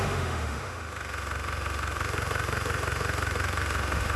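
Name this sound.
car engine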